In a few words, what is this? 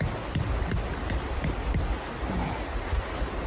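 tent stake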